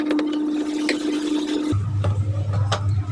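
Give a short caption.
Plastic back cover of a washing machine being unscrewed and pulled off.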